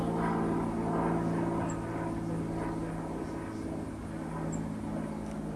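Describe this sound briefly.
Southern yellowjackets buzzing in numbers at the nest entrance, queens and workers together: a steady low drone of several overlapping pitches.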